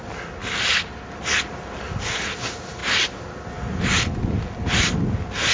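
A broom sweeping across a flat coated roof surface in about eight short, scratchy strokes, clearing debris before the area is coated.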